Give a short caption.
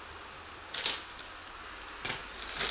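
Plastic bags and paper packaging rustling and crinkling as they are handled, in a string of short bursts.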